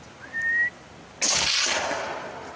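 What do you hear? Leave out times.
A short rising whistle.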